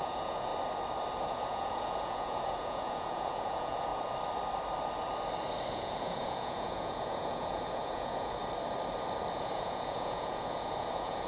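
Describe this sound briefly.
Variable-temperature heat gun running steadily: an even blowing hiss of hot air with a faint steady whine, as it softens an HDPE plastic welding rod for a weld.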